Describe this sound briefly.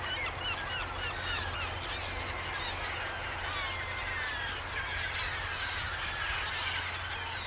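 Case IH Quadtrac 600 tractor running steadily under load while ploughing, its engine a low, even hum.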